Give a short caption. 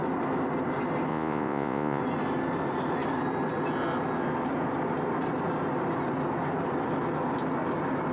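Steady cabin noise of an Airbus A320-232 in flight, heard inside the cabin: the even rush of airflow and the drone of its IAE V2500 turbofans, with a faint steady high whine over it.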